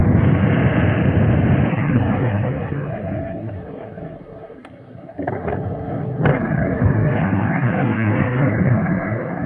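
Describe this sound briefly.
Rushing wind noise on the microphone of someone riding along.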